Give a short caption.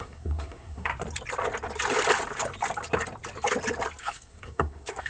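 A hand sloshing and splashing through the water of a small, shallow stone-lined pond, stirring up the dirty water to clean it out.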